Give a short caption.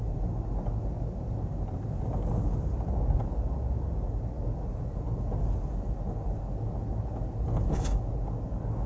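Steady road and engine noise of a car driving along, heard from inside the car.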